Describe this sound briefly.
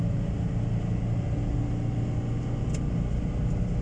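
Car cabin noise at highway speed: engine and road noise as a steady low hum.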